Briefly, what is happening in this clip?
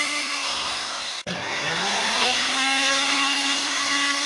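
Electric plunge router running at full speed with a steady high whine.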